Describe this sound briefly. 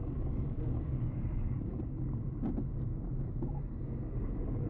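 Steady low road and engine rumble inside a moving car's cabin.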